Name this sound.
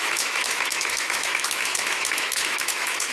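applause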